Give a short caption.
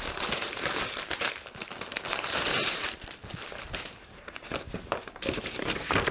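Clear plastic packaging crinkling and rustling as it is handled, with short lulls in between.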